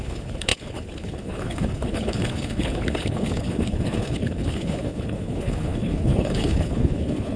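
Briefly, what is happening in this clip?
Mountain bike rolling fast down a dirt trail, heard from a helmet camera: a steady rumble of tyres and wind on the microphone, with scattered sharp clicks and rattles from the bike over bumps.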